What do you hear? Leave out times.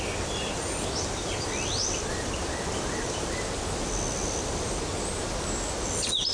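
Outdoor ambience.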